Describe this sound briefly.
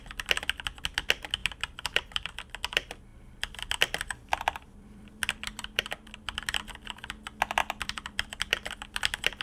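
Typing on a stock Keychron K4 mechanical keyboard with Gateron Brown tactile switches, a plastic case and lubed stabilisers.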